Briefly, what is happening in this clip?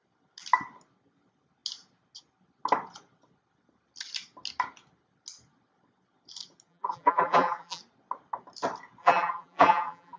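A spoon scraping and tapping in a container as it spreads melted chocolate evenly over the bar.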